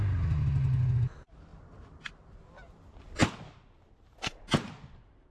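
A snowmobile engine revving up and down, cut off abruptly about a second in. Then, over faint goose honking, three shotgun shots, the last two close together.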